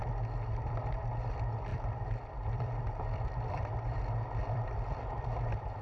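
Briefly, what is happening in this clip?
Steady, loud low rumble of wind buffeting and road vibration picked up by a handlebar-mounted GoPro Hero 4 as the bicycle rolls along a concrete bike path.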